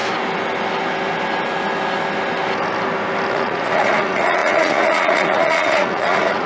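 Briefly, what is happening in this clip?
CNC lathe running with its spindle turning the workpiece, a steady hum with one constant tone.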